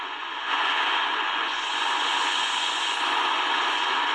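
Shortwave static from the Tecsun DR-920C portable radio's speaker, tuned around 5.25 MHz: a steady hiss that jumps louder about two thirds of a second in.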